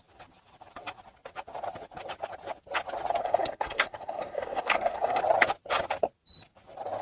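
Wooden spoon scraping and stirring through thick, freshly set custard in a non-stick saucepan, in irregular strokes. A short high beep sounds about six and a half seconds in.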